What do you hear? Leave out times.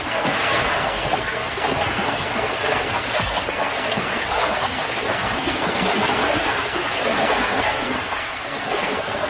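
Caribou swimming and wading across a river: continuous rushing, splashing water that swells in surges as the animals churn through.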